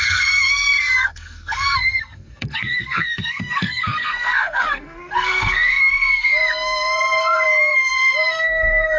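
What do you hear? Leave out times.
People screaming in fright inside a car: long, high-pitched screams.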